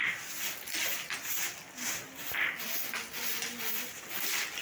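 Repeated rustling and scraping of dry twigs and litter being gathered up off a concrete step and weedy ground, with the loudest scrape right at the start.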